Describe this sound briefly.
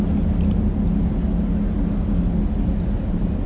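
Diesel engines of the Great Lakes freighter Hon. James L. Oberstar running steadily as the ship passes close by: a deep, even drone.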